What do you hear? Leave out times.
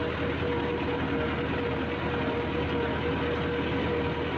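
Tractor's diesel engine running steadily at working speed, heard from the driver's seat, a loud constant drone with a steady hum.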